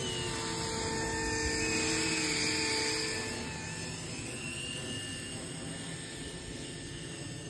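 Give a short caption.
Flish RC EC135 450-size electric RC helicopter in low flight: the whine of its electric motor, main rotor and enclosed Fenestron-style tail fan, the pitch wavering with throttle.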